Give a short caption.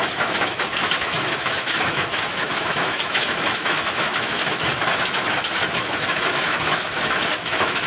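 Hail and heavy rain pelting down: a dense, steady clatter of countless small impacts over a rushing hiss, growing slightly louder.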